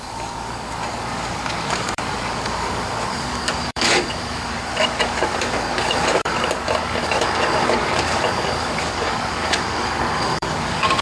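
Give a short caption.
Handling noise from the engine's shroud parts and hoses being fitted back on by hand: a few sharp clicks and knocks.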